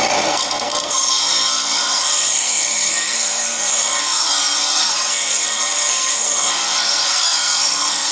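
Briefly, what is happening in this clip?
Skil benchtop belt-and-disc sander running while the side of a steel wood screw is ground against its sanding disc, throwing sparks as flats are cut across the threads to form a tap's cutting teeth. Continuous grinding over the motor's hum.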